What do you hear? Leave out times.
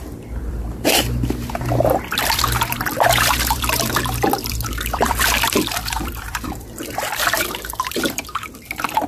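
Muddy water pouring and dripping off a plastic toy truck as it is lifted out of a shallow paddling pool, with splashing as it is dipped back in. Two longer spells of pouring.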